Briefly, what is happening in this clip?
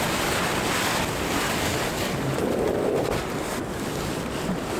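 Wind blowing on the microphone while a nylon tent fly rustles as it is thrown over and fitted to a dome tent, a noisy rush with several loud gusty surges.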